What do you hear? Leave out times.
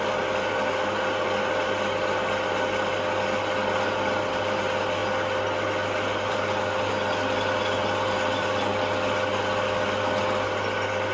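Radial arm drill running steadily, its motor and gearbox giving a constant whine over a low hum, as the bit drills a retaining-bolt hole through the thick steel of an excavator bracket.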